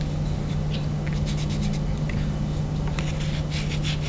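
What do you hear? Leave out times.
Knife scraping reed cane held on a reed-making easel, profiling (thinning) the cane for a tenor krummhorn reed.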